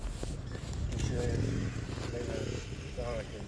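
Steady low rumble of a car's engine and road noise heard inside the cabin, with a person talking quietly over it partway through.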